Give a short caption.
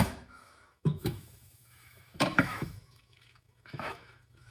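Drained cavatelli tumbling from a plastic colander into a stainless steel skillet.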